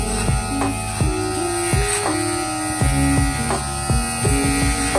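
Kemei KM-2002 battery hair clipper running with a steady electric buzz while trimming hair at the side of the head.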